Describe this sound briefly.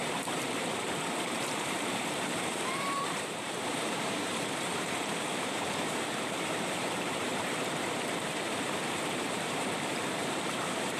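Shallow river rushing over rocks: a steady, unbroken sound of flowing water.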